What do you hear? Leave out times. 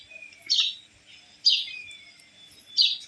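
Hand milking of a Murrah buffalo.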